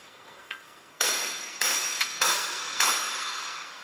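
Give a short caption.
Metal hardware on an aluminum tire rack knocking together during assembly. A few light clicks come first.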